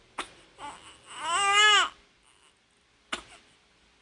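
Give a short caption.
Young infant fussing, with short faint whimpers.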